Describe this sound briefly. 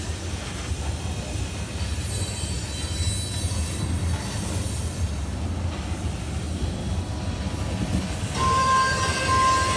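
Covered hopper cars of a freight train rolling past on a curve, a steady low rumble of wheels on rail with hissing flange noise.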